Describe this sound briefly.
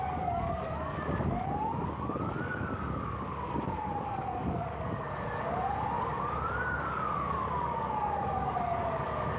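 Ambulance siren on a slow wail.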